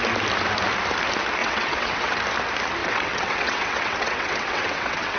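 Audience applauding, a steady, loud clapping from a large crowd.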